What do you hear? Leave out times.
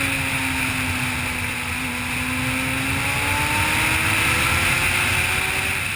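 1994 Honda CBR600F2's inline-four engine running under way, its pitch rising and falling as the rider works the throttle through the bends, with heavy wind noise over the camera microphone.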